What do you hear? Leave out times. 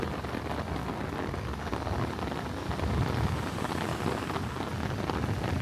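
Heavy rain falling, a dense, steady hiss of downpour that starts abruptly.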